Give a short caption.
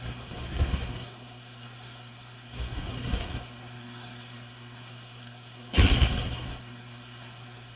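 Steady electrical hum from an old recording setup, a buzz with many evenly spaced overtones.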